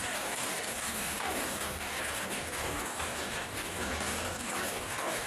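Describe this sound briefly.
Loose plastic gloves crinkling and rustling as hands hold and work on a chicken's head, making irregular sharp crackles.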